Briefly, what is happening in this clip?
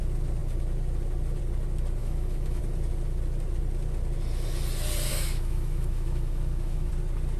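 Car engine idling, a steady pulsing low rumble heard inside the cabin.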